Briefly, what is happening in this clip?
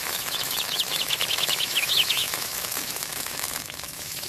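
Boneless chicken thigh pieces sizzling steadily as they fry in oil, margarine and BBQ sauce in a non-stick pan, being turned until golden brown.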